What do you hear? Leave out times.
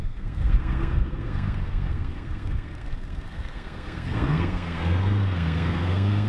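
Engine of a lifted Lancia hatchback on oversized mud tyres, labouring in deep mud with its revs wavering up and down.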